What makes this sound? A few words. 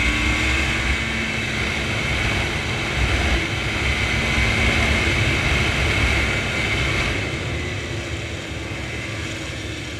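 snowmobile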